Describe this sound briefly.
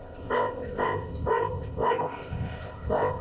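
A dog barking repeatedly in the background, about eight short barks coming in uneven clusters.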